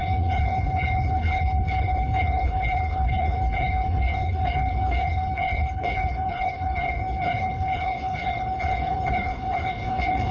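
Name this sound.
level crossing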